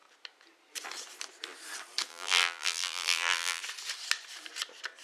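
A sheet of origami paper rustling and crinkling under the fingers as its two edges are folded in to the middle crease and pressed flat, a run of short crackles starting about half a second in.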